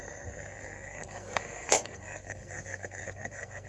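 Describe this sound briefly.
Propane torch flame of an oxalic acid vaporizer running with a steady hiss as it heats the stainless burn chamber, with a few sharp clicks of metal handling.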